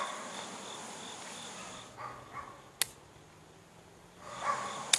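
Sharp dry click of the Excel Arms Accelerator 17 HMR pistol's hammer falling without a shot, about three seconds in, and another click near the end. It is a rimfire misfire, which the shooter puts down to the hammer not striking the rim hard enough. Insects chirp faintly behind.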